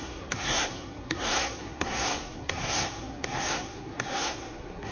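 A small hand file rasping along the top edge of ceramic window tint film on a car's door glass, shaving off the film's overhang, in about seven even strokes.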